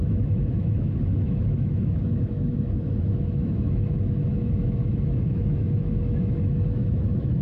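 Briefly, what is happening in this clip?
Steady cabin noise of an airliner in flight, heard from a window seat over the wing: an even low roar of engines and rushing air, with a faint steady tone held on one pitch.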